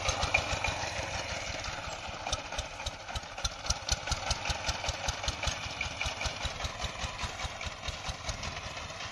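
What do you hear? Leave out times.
Single-cylinder diesel engine of a two-wheeled power tiller running with a rapid, even exhaust beat, pulling a trolley loaded with soil.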